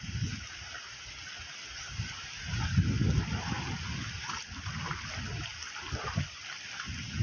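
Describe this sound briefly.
Small sea waves washing and splashing around shoreline rocks.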